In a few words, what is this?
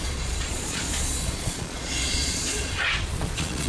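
handling noise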